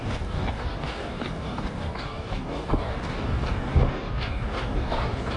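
Motion and wind noise on a GoPro Hero 8 Black's microphone during a run: a steady low rumble with scattered clicks and a couple of heavier knocks from footfalls, about three and four seconds in.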